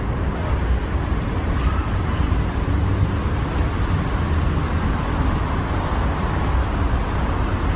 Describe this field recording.
Ambiance in front of the library.